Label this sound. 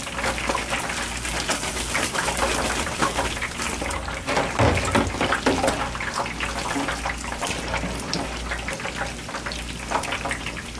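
deep frying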